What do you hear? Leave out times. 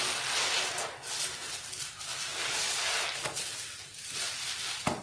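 A soap-soaked sponge being squeezed and kneaded by hand in a basin of thick suds.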